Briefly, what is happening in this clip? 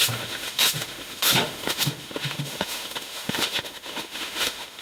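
Paper being torn and crumpled by hand.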